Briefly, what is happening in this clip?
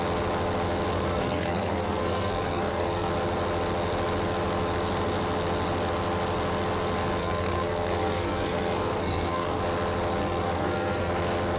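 Paramotor engine and propeller running at a steady, unchanging pitch in flight; loud throughout.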